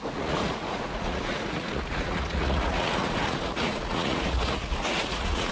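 Nylon pop-up tent fabric rustling and crinkling in uneven surges as it is crumpled and pushed into its carry bag.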